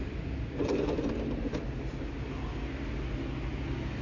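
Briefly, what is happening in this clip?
Steady low background hum with scattered clicks and clunks of a steel tool chest and its sockets and ratchet being handled.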